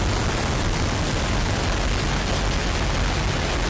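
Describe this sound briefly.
A loud, steady wall of distorted noise with a heavy low rumble, no pauses or changes.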